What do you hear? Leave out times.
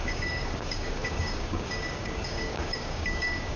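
A small bell jingling on and off, its ringing coming in short repeated spells, with scattered light clicks and knocks and a low rumble underneath.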